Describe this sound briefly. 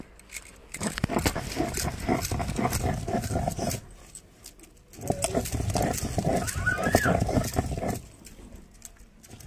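Stone roller rubbed back and forth over a wet flat grinding stone (sil-batta) in repeated scraping strokes, grinding wet spice paste.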